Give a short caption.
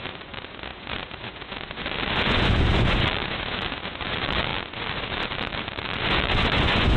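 Hiss and crackle of radio static on the analog FPV video link's audio, heard through the goggles' recording.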